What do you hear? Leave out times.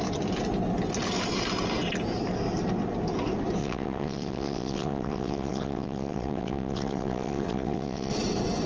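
Chewing and mouth sounds while eating a fried chicken sandwich, with light crinkles from its paper wrapper, over a steady low hum inside a car.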